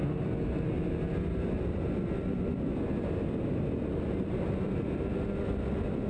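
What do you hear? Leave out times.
Snowmobile engine running steadily under way, heard from the rider's own machine.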